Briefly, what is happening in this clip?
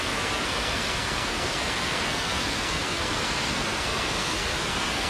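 Waterfall cascading over wide rock ledges: a steady, unbroken rush of falling water.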